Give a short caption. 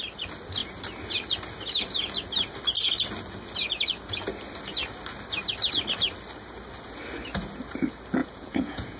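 A brood of young chicks peeping: runs of quick, high, downward-sliding cheeps, many in rapid series, with short pauses between runs.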